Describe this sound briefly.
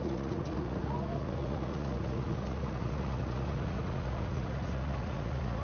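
Truck-mounted crane's engine running steadily as it hoists a wrecked car, with people talking in the background.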